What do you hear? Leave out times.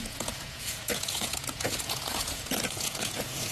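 Cabbage leaves being picked and handled, crinkling and snapping in a run of irregular sharp crackles.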